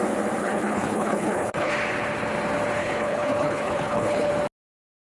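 Industrial plant machinery running steadily. About one and a half seconds in it changes abruptly to the steady running of belt-driven centrifugal fans, with one thin, even whine over the hum. The sound cuts off suddenly near the end.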